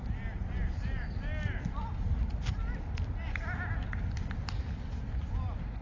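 Outdoor park ambience with a steady low rumble of wind on the microphone, a run of short rising-and-falling calls in the first couple of seconds and again near the middle, and a few sharp clicks.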